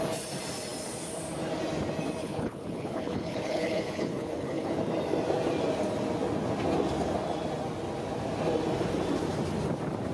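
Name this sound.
freight train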